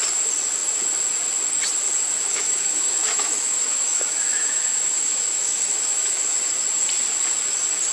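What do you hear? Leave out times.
Insects calling in a steady, unbroken high-pitched tone over a faint outdoor hiss, with a few faint clicks.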